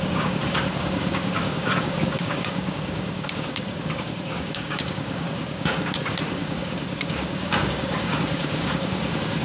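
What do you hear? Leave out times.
An engine running steadily with an even hum, and frequent short clicks and scrapes of a mason's steel trowel working wet sand-cement mortar.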